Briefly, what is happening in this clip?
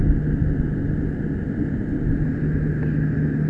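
A steady mechanical drone with a constant low hum.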